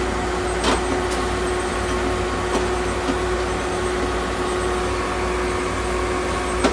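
Nebulizer running for inhalation therapy: a steady hiss with a low hum and a faint steady whine, and a few faint clicks.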